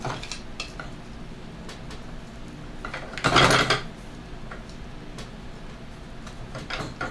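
Metal clinks and knocks as a stuck shaft is worked by hand in the red metal housing of a Snapper rear end, with one louder scraping rattle about three and a half seconds in.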